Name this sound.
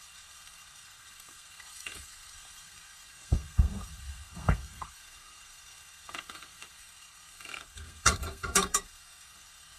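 frying pan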